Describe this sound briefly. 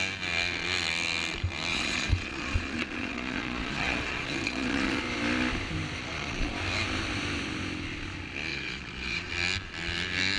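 Motocross bike engine revving hard, its pitch rising and falling again and again as the rider accelerates and shifts, heard from the rider's own bike with wind rushing over the helmet-mounted camera.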